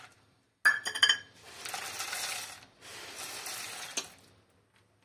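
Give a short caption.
Fried boondi and nuts tipped from a steel plate into a brass bowl of sugar syrup.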